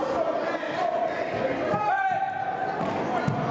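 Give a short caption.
Overlapping voices of spectators and coaches talking and calling out in an echoing gymnasium.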